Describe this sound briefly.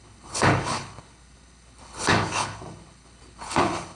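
Cleaver chopping food on a cutting board.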